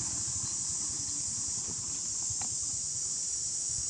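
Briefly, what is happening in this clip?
Steady high-pitched hiss of an insect chorus, unbroken throughout, over a low rumble.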